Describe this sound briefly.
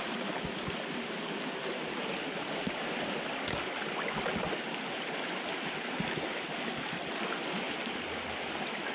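Shallow river running steadily over a stony riffle.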